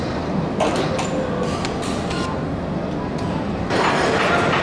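Vehicle assembly plant floor: a steady machinery hum and whir with scattered metallic clanks and clicks, growing louder and busier about four seconds in.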